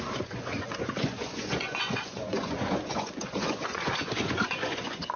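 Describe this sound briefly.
Plastic and household items knocking and rustling as a gloved hand rummages through a packed bin, with many short clatters, over a busy background of other people's voices.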